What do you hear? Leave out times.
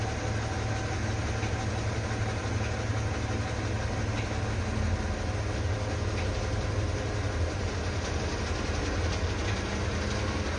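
Crane truck's engine running steadily with a low, even hum while it holds a portable cabin suspended on chains.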